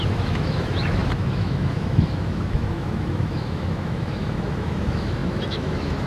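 Birds chirping now and then over a steady low outdoor rumble, with a single faint knock about two seconds in.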